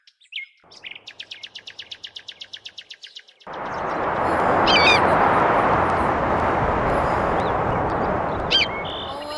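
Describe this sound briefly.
Birds calling, with fast rattling trills and a few sharp calls that sweep downward in pitch.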